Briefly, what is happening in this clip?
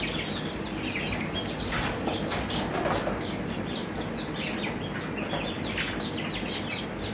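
A brooder full of five-week-old chicks peeping and chirping without pause, with bursts of wing flapping.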